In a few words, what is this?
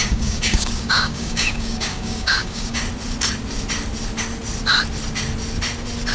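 breathing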